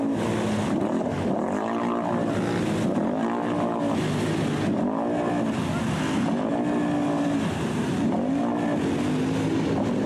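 ATV engine revved up and down over and over, about once every second and a half, as its tires spin and churn through deep mud.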